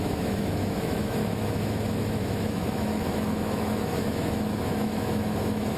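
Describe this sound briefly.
Ultralight aircraft's engine and propeller droning steadily in flight, heard from inside the cockpit over a steady rush of wind.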